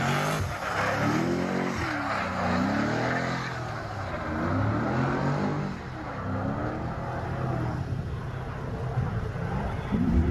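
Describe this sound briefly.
Drift cars' engines revving up and down over and over as they slide through the course, with tyre squeal under the engine note.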